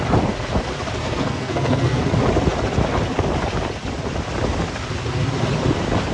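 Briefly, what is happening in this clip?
Kamov Ka-32A helicopter hovering low overhead with its load line down: steady rotor and turbine noise, with rotor downwash gusting across the microphone.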